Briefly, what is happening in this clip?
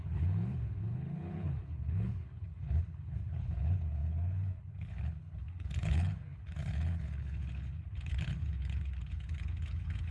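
Engine of an off-road 4x4 SUV revving hard as it works through mud.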